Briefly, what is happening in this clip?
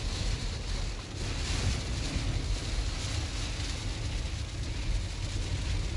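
Heavy rain running and pattering on a van's windscreen and windows, heard from inside the cabin, over a deep, steady rumble of storm wind buffeting the van.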